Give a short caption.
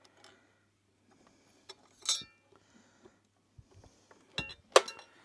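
Scattered small clicks, taps and light metallic jingles of a screwdriver, screws and plastic parts being handled while an electric iron's handle and terminal cover are unscrewed, with a few dull thumps.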